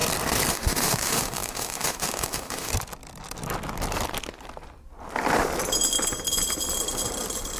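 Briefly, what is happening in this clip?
Cereal box's inner bag crinkling and crackling as it is handled and torn open.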